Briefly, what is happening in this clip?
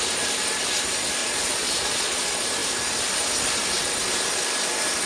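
Steady jet-turbine whine and rushing hiss from a parked C-5 Galaxy cargo aircraft, with several high, unchanging tones.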